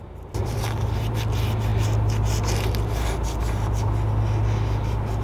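A shop towel rubbing and scrubbing the carbon-caked crown of an engine piston. About half a second in, a steady low hum starts up underneath and keeps going.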